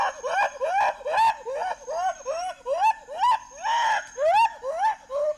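Baby gorilla crying for its mother after being left behind by its family: a rapid run of short rising-and-falling wails, about three a second, with one longer, louder cry about three and a half seconds in.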